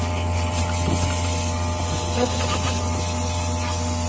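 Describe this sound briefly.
Car-detailing hot-water extractor machine: a motor runs.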